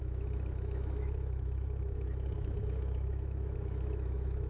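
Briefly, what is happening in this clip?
A Farmall H tractor's four-cylinder engine running steadily as the tractor drives along, heard up close from its hood.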